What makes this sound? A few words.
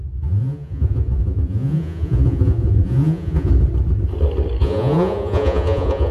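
car exhaust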